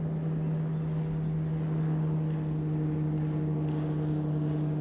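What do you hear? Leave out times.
Motorboat engine running at speed as the boat passes over the water: a steady low drone.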